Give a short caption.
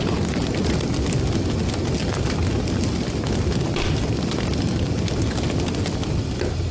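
Crackling wood fire: a steady low rush with irregular sharp pops and snaps, a few at a time.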